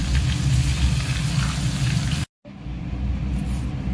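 Fresh curry leaves and chopped green chillies sizzling steadily in hot oil in a mesh frying basket. The sizzle cuts off suddenly about two and a half seconds in, and a fainter hiss follows.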